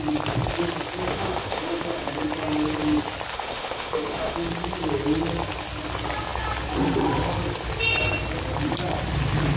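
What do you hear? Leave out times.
Breaded chicken nuggets deep-frying in hot ghee in a kadhai: a steady sizzle and crackle of bubbling fat.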